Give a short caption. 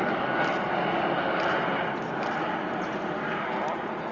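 Rolls-Royce Trent XWB jet engines of an Airbus A350 at takeoff thrust as the airliner lifts off and climbs away.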